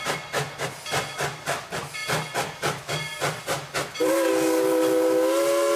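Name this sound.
steam locomotive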